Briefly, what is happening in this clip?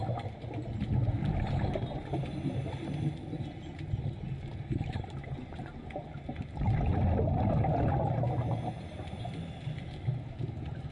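Underwater.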